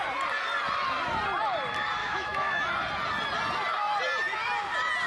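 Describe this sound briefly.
Spectators shouting and cheering on runners during a race, many voices overlapping without a break.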